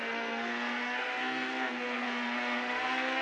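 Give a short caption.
Rally car engine heard from inside the cockpit, held at high revs under load.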